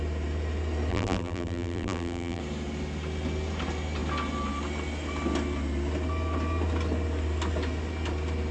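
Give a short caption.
Bobcat skid-steer loader's diesel engine running steadily under load.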